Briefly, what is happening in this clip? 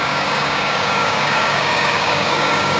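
Peanut butter colloid mill running in recirculating mode, its electric motor and grinder giving a steady mechanical hum with a thin high whine.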